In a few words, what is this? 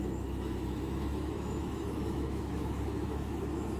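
road milling machine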